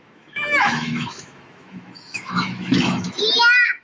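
A young child's high-pitched vocalizing without clear words: a short burst about half a second in, then more babbling that ends in a loud, high squeal near the end.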